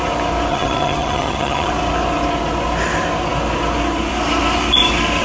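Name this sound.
machine hum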